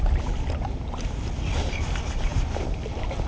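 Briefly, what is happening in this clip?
Wind buffeting the microphone as an uneven low rumble.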